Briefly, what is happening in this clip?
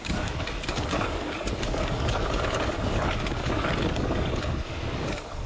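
Riding an enduro trail over rough ground.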